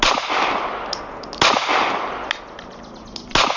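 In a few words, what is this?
pistol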